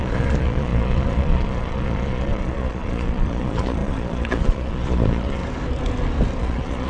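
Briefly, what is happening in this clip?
Wind rushing over a chest-mounted action camera's microphone while riding a Trek 3700 mountain bike on a smooth paved cycle path.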